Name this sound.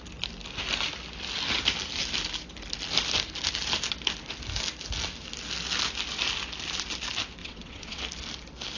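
wrapper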